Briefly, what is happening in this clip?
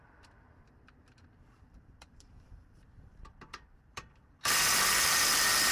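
DeWalt cordless impact wrench hammering on the front suspension bolts of a Toyota Sienna, loosening them to free the CV axle. Four loud bursts.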